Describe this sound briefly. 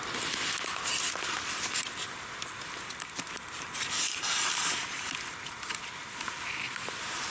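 Irregular light clicks and crackles from footsteps on dry grass and handling of the camera.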